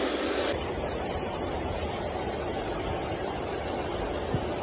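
Steady rush of heavy typhoon rain and flowing floodwater, turning duller about half a second in.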